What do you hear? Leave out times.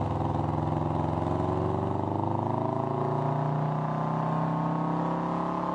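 Subaru Impreza WRX STi S202's turbocharged 2.0-litre flat-four, heard at the exhaust tailpipe, free-revved while standing still.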